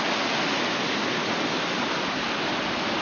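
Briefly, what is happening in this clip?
Sea surf washing on a beach: a steady rushing hiss that eases briefly a few times before swelling again.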